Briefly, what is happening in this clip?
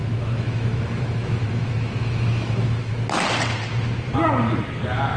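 Pitched baseballs smacking into a catcher's leather mitt.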